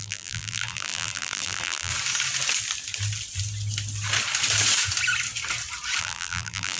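Dry palm fronds and leaves rustling and crunching in irregular swells, loudest near the end, with a low hum coming and going underneath.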